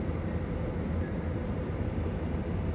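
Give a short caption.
Steady drone of a jet airliner's engines and rushing air, heard inside the cabin from a window seat over the wing in flight. The noise is heaviest in the low range and does not change.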